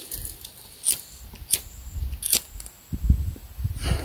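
Three sharp clicks, spaced a little under a second apart, with low rumbling from the phone's microphone being handled and buffeted while walking.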